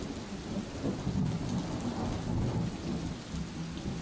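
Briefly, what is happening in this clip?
Steady rain with rolling thunder.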